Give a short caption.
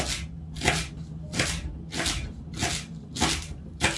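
Kitchen knife finely chopping dill on a wooden cutting board.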